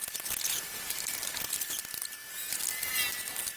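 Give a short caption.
Scattered clicks, knocks and rustling from parts and cardboard packaging being handled on a pickup truck's lowered tailgate.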